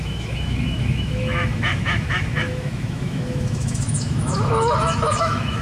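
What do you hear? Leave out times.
Geese honking.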